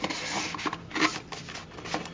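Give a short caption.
Handling of a cardboard pen gift box: scattered light taps and clicks.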